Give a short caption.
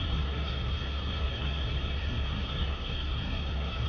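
Airbus H125 (AS350 Squirrel) helicopter in steady cruise, heard from inside the cabin: its single turbine engine and main rotor make a steady low drone with a high whine over it.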